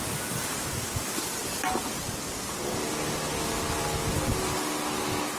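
A beagle puppy nosing and tugging at a plastic food wrapper in dry grass: scattered crinkles and crackles, with one sharp snap about one and a half seconds in. A steady droning hum underneath fades out early and comes back for the second half.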